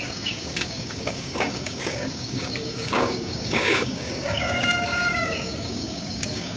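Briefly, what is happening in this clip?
A steady high trill of night insects.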